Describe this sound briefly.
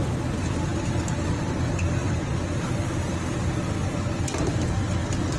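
A loud, steady rushing noise as a pot of pilao rice cooks over the heat.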